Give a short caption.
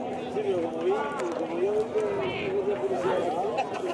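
Several people talking over one another in a steady chatter, with no single voice standing out. A faint steady hum runs underneath.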